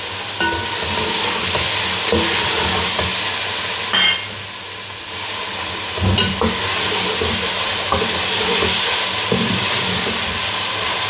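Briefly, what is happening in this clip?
Mutton pieces sizzling in hot oil and tomato-onion masala in a metal pot as they are stirred and fried. A spatula scrapes and knocks against the pot.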